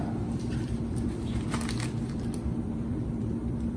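Clear plastic C-arm bonnet crinkling softly as it is handled, with a few faint clicks about halfway through, over a steady low hum.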